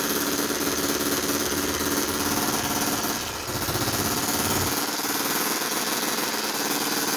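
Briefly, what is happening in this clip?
Enjomor single-cylinder hit-and-miss model engine running fast with a rapid, steady firing chatter. Its governor is not yet working, so it keeps firing instead of hitting and missing.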